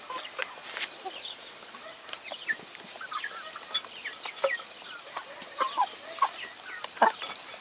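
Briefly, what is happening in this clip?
Chickens clucking as they feed, with many sharp pecking taps at chopped red peppers in a plastic tray.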